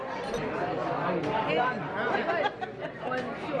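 Chatter of several overlapping voices in a restaurant dining room.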